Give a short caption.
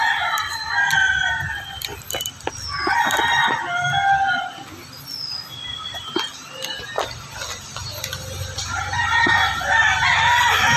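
Roosters crowing in three bouts.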